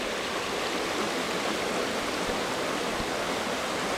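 Shallow river running steadily over rocks and stones.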